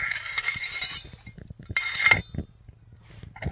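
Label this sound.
camping stove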